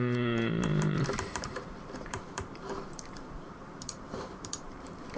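Computer keyboard keys tapped in scattered, irregular clicks. A short held hum from a man's voice comes just before, at the very start.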